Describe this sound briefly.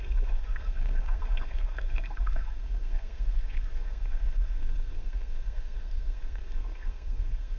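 Underwater sound from a submerged camera: a steady low rumble with scattered small clicks and crackles of moving water.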